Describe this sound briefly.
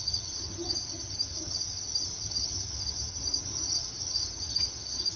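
Steady high-pitched chorus of field insects.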